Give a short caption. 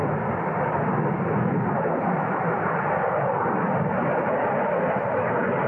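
Saab JAS 39 Gripen fighter jet's engine noise, loud and continuous, as the jet flies a tight banked turn.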